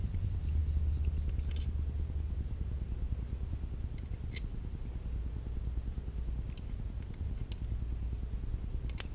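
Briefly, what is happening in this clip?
Scattered faint metallic clicks and taps of a screwdriver and parts in a Ruger Vaquero single-action revolver's frame as its springs are worked back into place, over a low steady rumble.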